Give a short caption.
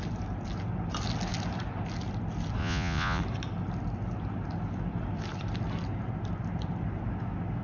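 Kitchen food-handling sounds: a quick run of sharp clicks and crinkles as spinach leaves and a plastic squeeze bottle of sesame dressing are handled, over a low steady hum. This gives way to softer scraping as a metal spoon stirs bibimbap in a ceramic bowl.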